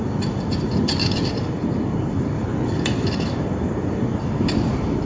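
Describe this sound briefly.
Glass stirring rod scraping and clicking against a porcelain dish in short, irregular strokes as cocoa butter is stirred while it melts, over a steady low rumble.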